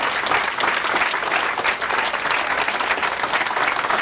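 Audience of a few dozen people applauding steadily, a dense patter of many hands clapping.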